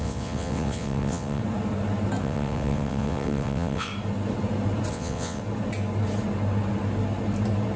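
Steady low hum and rushing noise from the stovetop as a pot of water boils. A few light clinks of a glass jar and spoon come in between.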